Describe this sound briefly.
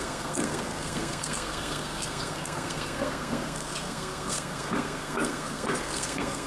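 Loose gravel crunching and scuffing in irregular, sharp steps, faint against a steady low camcorder hum.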